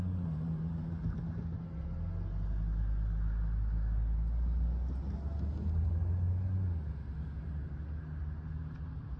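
A large engine running with a low, steady drone, easing off about seven seconds in.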